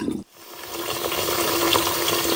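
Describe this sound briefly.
Kitchen tap running into a glass bowl of red adzuki beans as a hand swishes them to rinse them, in several separate stretches broken by short gaps.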